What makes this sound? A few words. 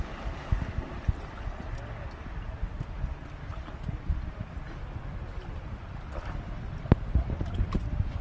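wind and river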